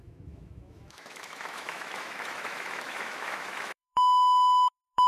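A burst of loud hissing noise, like TV static, about a second in, cutting off sharply after about three seconds, followed by a test-pattern tone: a steady 1 kHz beep, sounding twice.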